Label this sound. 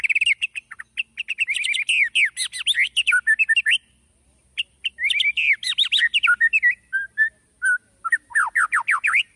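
songbird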